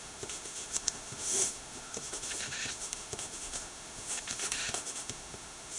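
Pen writing on paper: faint, short scratching strokes as words are written out by hand.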